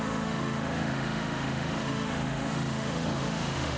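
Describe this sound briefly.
John Deere riding lawn tractor's engine running steadily under way.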